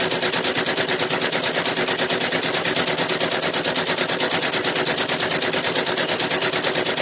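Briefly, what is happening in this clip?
Feiyue nine-needle embroidery machine running steadily, its needles stitching with a fast, even mechanical clatter.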